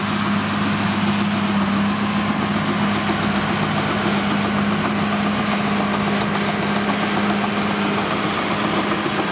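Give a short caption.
Caterpillar D5G LGP bulldozer's diesel engine running steadily at a constant pitch under load as it pushes dirt.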